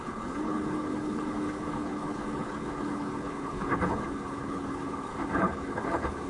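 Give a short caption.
Isuzu fire truck driving, heard from inside the cab: a steady engine hum and road noise.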